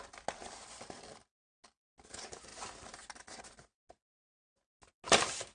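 Cardboard box being handled and turned over in the hands: rubbing and scraping of the card in separate stretches with dead silence between, and a short, louder burst of handling noise about four and a half seconds in.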